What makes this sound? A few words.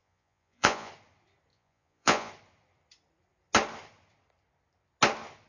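pistol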